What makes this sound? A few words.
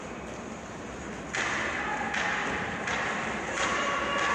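whistle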